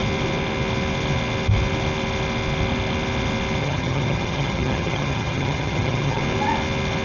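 Steady electrical hum of room tone, holding several fixed tones, with a single short low thump about one and a half seconds in.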